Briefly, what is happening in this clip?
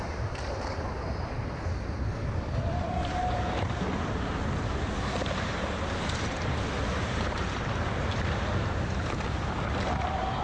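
Steady rushing ambience of an ice hockey rink, with faint distant shouts and a few light clacks of sticks and puck from play at the far end.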